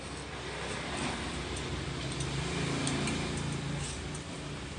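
A passing motor vehicle's engine hum swells to its loudest about halfway through and fades again. Faint light clicks come from the knife being clamped into a fixed-angle sharpening jig.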